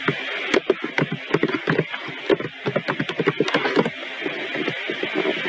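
Computer keyboard being typed on: a run of many quick, irregular key clicks.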